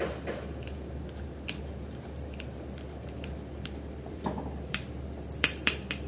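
Steel spoon scraping and clicking against the mesh of a plastic tea strainer as cardamom seeds are crushed through it, light scattered clicks with a louder cluster near the end.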